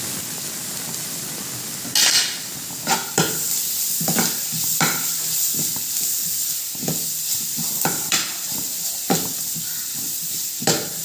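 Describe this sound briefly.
A metal spoon stirring sliced onions and spice powder frying in a nonstick pan: a steady sizzle under irregular scrapes and sharp knocks of the spoon against the pan.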